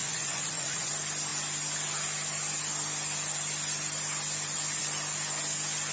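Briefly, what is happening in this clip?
Steady electrical mains hum with a faint even hiss from the running aquarium equipment (filters and air pump), unchanging throughout.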